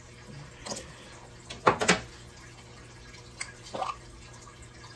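Candle jars and their lids being handled: a few short light clicks and knocks, the loudest a close pair about two seconds in, over a faint steady low hum.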